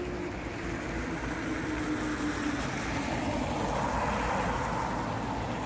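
A car drives past on a snowy road, its tyre and engine noise swelling to a peak about three and a half seconds in and then easing off. Before that a faint whine falls slowly in pitch.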